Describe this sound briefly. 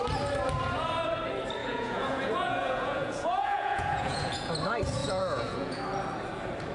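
A volleyball being struck and bouncing on a hardwood gym floor, repeated sharp hits that echo through a large hall, over the constant indistinct voices of players and spectators.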